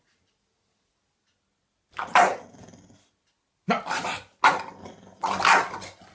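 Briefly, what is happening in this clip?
English bulldog growling and barking in about five short bursts while tugging on a cloth: play growls in a tug-of-war game.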